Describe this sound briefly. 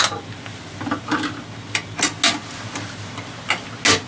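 Clicks and knocks from 1950s 45 rpm record players being handled: tone arm lifted and set, changer mechanism and controls clicking, about eight sharp clicks scattered through.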